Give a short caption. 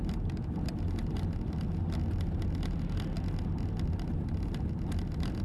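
Car driving on a town street, heard from inside the cabin.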